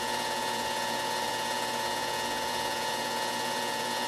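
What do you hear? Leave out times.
Steady mechanical whirr of a film projector running.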